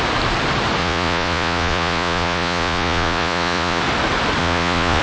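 Snowmelt stream rushing steadily down a rocky avalanche gully, a continuous even wash of water noise.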